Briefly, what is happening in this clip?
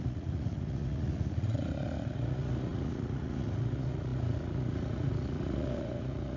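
ATV (quad bike) engines running steadily while riding a dirt trail, with the pitch briefly rising and falling a few times as the throttle changes.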